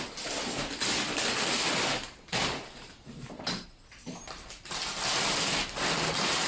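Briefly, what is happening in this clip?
Large clear plastic storage bags rustling and crinkling in irregular bursts as they are handled and pulled open.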